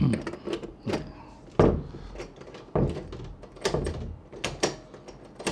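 Metal clicks and clunks from a stainless steel door knob being pushed back onto its spindle and turned, its latch mechanism snapping, about once a second.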